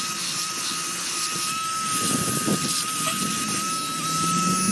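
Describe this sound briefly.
A small handheld power tool running steadily with a high whine.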